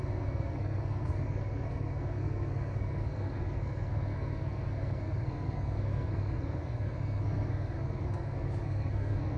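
Steady low rumble of a car's interior, heard from inside the cabin, even throughout.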